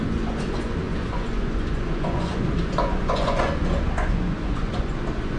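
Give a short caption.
Scattered light metal clinks as bolts are fitted by hand on a rusted steel mounting bracket, over a steady low hum.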